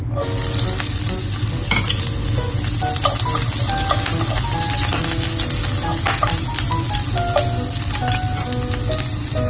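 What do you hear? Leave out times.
Minced garlic sizzling in hot oil in a nonstick frying pan: a steady hiss with many small crackles and pops.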